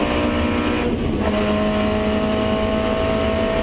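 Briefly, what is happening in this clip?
Racing car engine heard from inside the cockpit under hard acceleration, rising in pitch through the gears.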